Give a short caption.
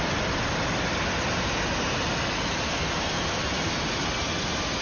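Loud, steady roar of a C-17 Globemaster III in flight heard from inside its cargo hold: four Pratt & Whitney F117 turbofan engines and rushing airflow around the paratroop door.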